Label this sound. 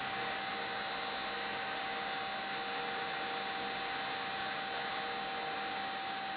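hydraulic pump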